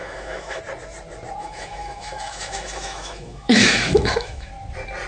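Felt-tip markers scratching faintly on paper as two people draw. A sudden much louder noise breaks in about two-thirds of the way through and dies away within half a second.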